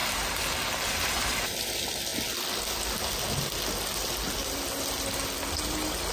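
Seasoned pork steaks frying in oil in a ridged pan: a steady sizzle.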